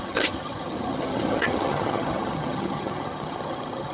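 Two sharp knocks about a second apart at the parked car, the first slightly longer than the second.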